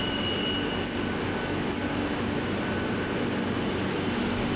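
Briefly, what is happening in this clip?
Madrid Metro Line 5 train standing at a platform, running steadily with a few held tones.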